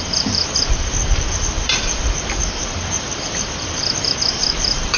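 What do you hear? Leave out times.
Night insects calling: a steady, evenly pulsed high trill like crickets.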